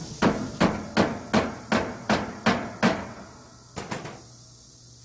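Hammer striking a screwdriver set in a rusted screw on an air conditioner outdoor unit's sheet-metal casing: about nine sharp blows, a little over two a second, then a quick couple of lighter taps after a short pause. The screw is rusted fast and will not turn.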